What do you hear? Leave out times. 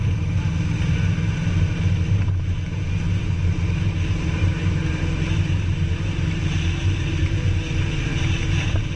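Motorcycle with a sidecar cruising at a steady speed: the engine runs evenly under a constant rush of wind and road noise.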